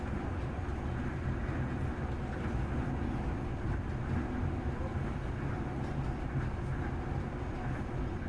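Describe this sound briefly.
Onboard running sound of a Tokyo Monorail 10000 series train cruising along its guideway: a steady, loud low rumble from the rubber-tyred running gear on the concrete beam.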